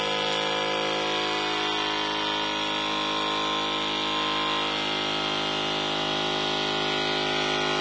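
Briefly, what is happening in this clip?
A small DC motor running steadily and spinning the exhaust-fan motor coupled to it, giving a constant hum with many overtones.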